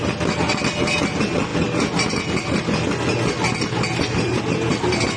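Bossed gongs beaten in a fast, unbroken rhythm, their low ringing tones held beneath the strokes, as live accompaniment to a tribal dance.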